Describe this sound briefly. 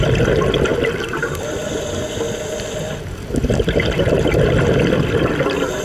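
Scuba diver breathing through a regulator underwater.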